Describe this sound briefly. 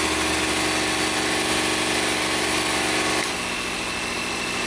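Countertop blender motor running hard, pureeing red beans with coconut milk into a thick mixture, and coping with the load.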